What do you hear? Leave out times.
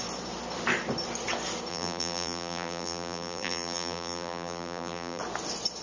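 An adult Boxer and a Boxer puppy play-fighting: irregular short dog vocalizations mixed with the scuffle of their wrestling.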